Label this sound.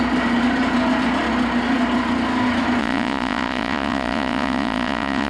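boat engine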